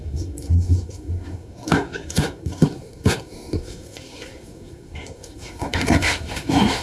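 Kitchen knife cutting and trimming a raw sole on a wooden cutting board: several sharp knocks of the blade against the board between about one and a half and three seconds in, then a longer rough cutting noise through the fish around five and a half seconds in.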